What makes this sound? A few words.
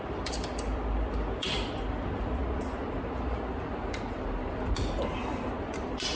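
hex key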